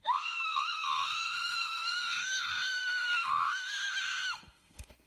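A person's long, loud, high-pitched scream, held for about four seconds with a wavering pitch, then cut off sharply.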